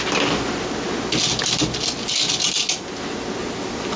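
Cotton fabric pieces being handled and pinned together: a soft rustle at the start, then a quick run of crisp crackling about a second and a half long.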